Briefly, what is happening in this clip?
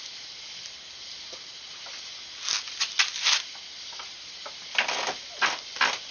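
Metal clunks, scrapes and rattles as an ATV transmission is tilted and worked out of the frame by hand.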